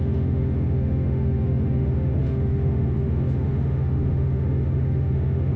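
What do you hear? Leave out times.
Class 323 electric multiple unit heard from inside while running at a steady speed: a steady rumble with a low, even hum.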